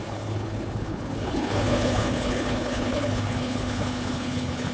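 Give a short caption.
Machinery of an automatic lumber-package cross-cutting line running with a low hum.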